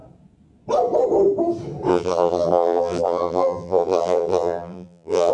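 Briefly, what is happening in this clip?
Dogs in shelter kennels barking loudly and almost without pause.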